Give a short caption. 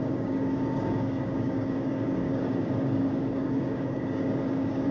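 A 1974 John Deere 6600 combine running while harvesting soybeans, heard from inside the cab: a steady engine and threshing-machinery drone with a strong low hum.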